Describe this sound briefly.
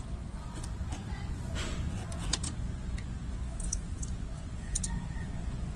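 Scattered small clicks and ticks of a screwdriver and screws against plastic dashboard trim, about eight in all, irregularly spaced, over a low steady hum.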